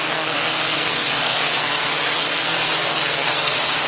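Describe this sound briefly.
Electric motors and propellers of a MikroKopter coaxial X8 multicopter, heard from the camera mounted on it: a steady drone of several held pitches over a dense hiss.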